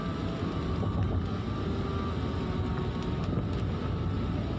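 Steady noise of a car driving on a wet road in heavy rain, heard from inside the cabin: low engine and tyre rumble with rain on the car.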